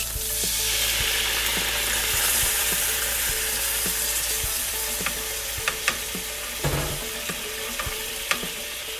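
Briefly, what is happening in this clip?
Flour-dusted chicken pieces frying in oil in a square frying pan, with a steady sizzle.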